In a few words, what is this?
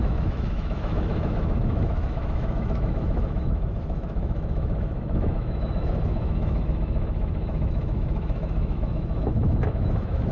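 boat engine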